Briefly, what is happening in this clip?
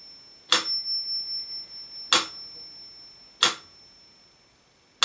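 Mechanical pendulum metronome ticking at 40 beats per minute.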